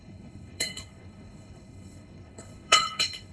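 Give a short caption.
Metal fork and spoon clinking against a ceramic bowl while tossing noodles: scattered sharp clinks with a short ring.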